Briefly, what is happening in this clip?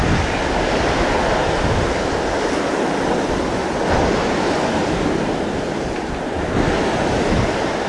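Ocean surf washing steadily on the beach, with wind buffeting the microphone in uneven gusts.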